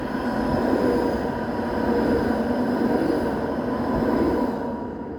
Sound effects > Vehicles
Tram passing by at moderate speed (30 kph zone) on a track embedded in asphalt. Recorded in Tampere, Finland, in December 2025 in a wet weather with mild wind. May contain slight background noises from wind, my clothes and surrounding city. Recorded using a Samsung Galaxy A52s 5G. Recorded for a university course project.